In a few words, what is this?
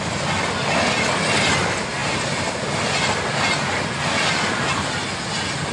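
train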